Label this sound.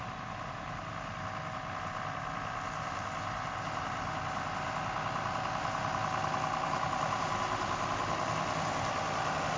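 tractor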